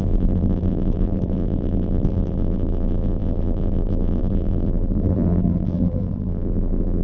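Diesel engine and ZF automatic gearbox of a Mercedes-Benz O 530 G Citaro articulated bus, heard from inside the bus, running at a steady speed. Near the end the pitch rises briefly and then drops away.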